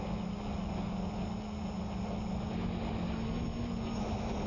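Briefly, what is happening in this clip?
Tricopter's three electric motors and propellers running in flight, heard from the camera on board.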